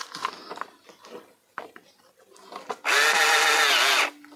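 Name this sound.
drill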